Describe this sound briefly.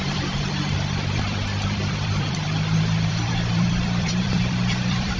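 Road traffic: car engines running with a steady low hum over a constant hiss.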